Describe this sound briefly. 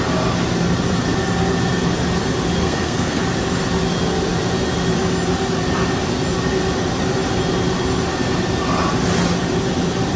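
Mazak Integrex e-1600V/10S multi-tasking machine running steadily, a hum with a low drone and a faint high whine.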